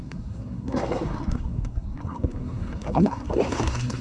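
Water sloshing and gurgling against an inflatable float tube as the angler shifts in it, with a few small knocks and a louder slosh a little past three seconds in.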